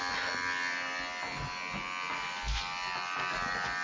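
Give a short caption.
Electric dog grooming clippers running with a steady buzz as they trim the hair between a dog's paw pads.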